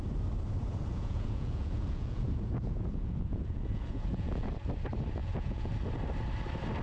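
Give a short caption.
Heavy wind buffeting the microphone on a moving motorcycle, with the small motorcycle's engine running underneath as it rides along a dirt road.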